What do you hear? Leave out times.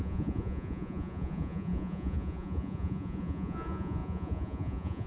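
Steady low rumble of a train approaching from far down the track.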